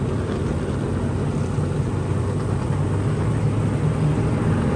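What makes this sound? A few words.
race car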